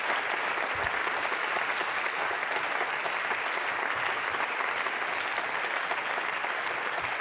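A chamber full of parliament members applauding: steady, dense clapping from many hands at once.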